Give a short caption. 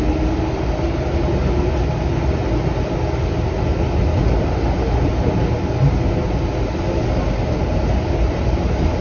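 JR Kyushu KiHa 66/67 diesel railcar set running its diesel engines with a steady low drone as it pulls out beside the platform.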